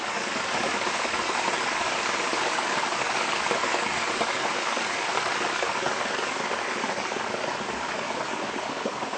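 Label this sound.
rushing water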